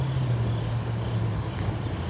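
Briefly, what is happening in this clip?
Low, steady rumble of an Airbus A321 jet airliner passing high overhead, drifting slightly in pitch. Over it, a steady high insect chorus and a few short high chirps.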